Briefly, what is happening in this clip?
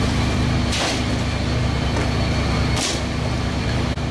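Steady low mechanical hum of the party boat's machinery running while it sits at the dock.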